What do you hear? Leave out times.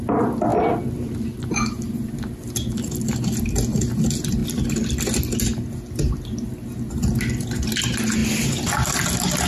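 A wire whisk beating milk, egg yolks, cornstarch and sugar in a glass bowl: liquid sloshing, with the whisk wires ticking rapidly against the glass.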